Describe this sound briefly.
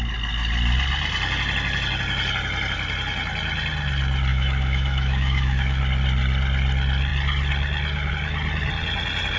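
1977 Dodge Chinook motorhome's engine, just started, pulls away and drives slowly along a dirt track. Its drone swells and eases with the throttle. Wind and road noise reach the microphone mounted outside on the body.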